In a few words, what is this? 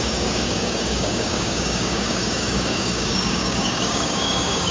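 CNC spindle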